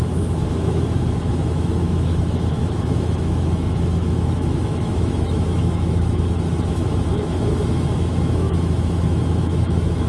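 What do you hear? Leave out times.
Steady low drone of a Bombardier Dash 8 Q400's turboprop engines and six-bladed propellers in cruise, heard from inside the passenger cabin.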